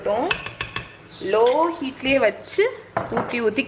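A spatula knocking and scraping against a white ceramic-coated wok while thick milk cake mixture is stirred: a sharp knock about half a second in and a run of clicks near the end.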